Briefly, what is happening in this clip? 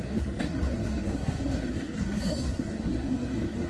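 Railcars of a passing train rolling along the track: a loud, steady low rumble of wheels on rail.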